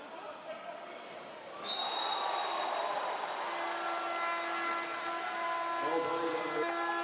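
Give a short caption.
Water polo crowd in an indoor pool hall cheering and chanting a home goal.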